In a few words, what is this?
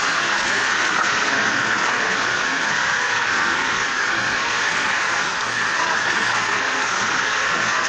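river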